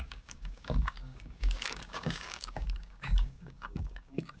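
Thin vacuum-formed plastic chocolate mold crackling and clicking as it is held and squeezed while chocolate is piped into it: scattered, irregular crinkles and clicks, with a few dull knocks.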